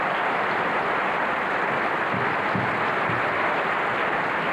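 Audience applauding steadily, with some laughter.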